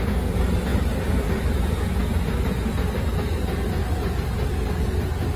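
Kubota ER470 combine harvester running steadily while cutting and threshing rice: a steady diesel engine drone mixed with the rattle of the header and threshing machinery. It fades a little over the last seconds as the machine moves away.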